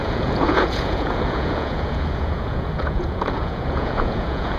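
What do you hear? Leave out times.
Small sea waves lapping and splashing right against a microphone at the water's surface, with irregular sloshes over a steady hiss of water and wind on the microphone.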